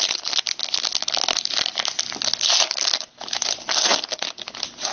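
Foil trading-card wrapper being torn open and crinkled by hand. The crackling is dense, with a brief lull a little over three seconds in and then a loud burst of crinkling.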